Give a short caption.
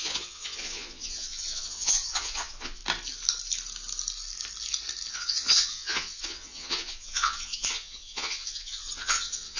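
Close-miked eating sounds: dense, continuous crackling and clicking of chewing and mouth sounds.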